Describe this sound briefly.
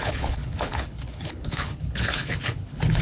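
Glossy tape-covered paper squishies being handled and squeezed, crinkling and rustling irregularly, with a few soft knocks as they are set down or bumped together.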